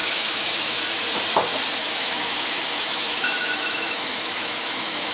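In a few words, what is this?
frying pan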